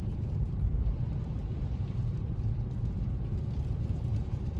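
Car driving on a wet, snowy road, heard from inside the cabin: a steady low rumble of tyres and engine.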